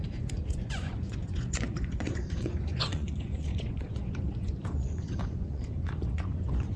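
A dog chewing dry kibble: irregular crunches of the pellets being bitten, over a faint low steady rumble.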